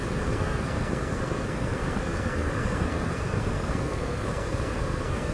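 Steady wind rush and road noise on the camera microphone of a moving motorcycle, with a low, buffeting rumble.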